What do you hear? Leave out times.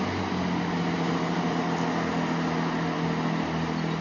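Class 166 Turbo diesel multiple unit's underfloor diesel engines running under power with a steady droning note.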